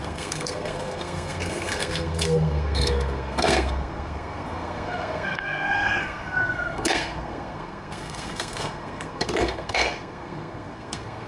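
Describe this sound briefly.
Oreo cookies dropped into the plastic bowl of a small electric chopper, giving sharp clicks and knocks, with rustling of the cookie packet.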